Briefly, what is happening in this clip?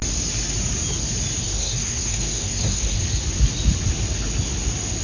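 Steady high-pitched drone of insects over a low outdoor rumble.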